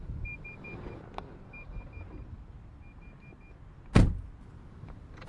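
Car door-open warning chime dinging in short repeated runs, then two car doors slamming shut about a second and a half apart.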